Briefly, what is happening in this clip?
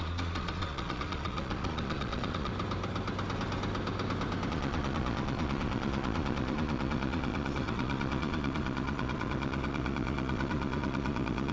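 Excavator's diesel engine running hard.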